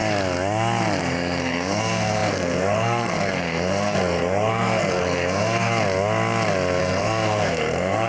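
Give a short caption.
Husqvarna 542RBS 42cc two-stroke backpack brush cutter running continuously as its 2.4 mm square nylon line cuts cogon (lalang) grass.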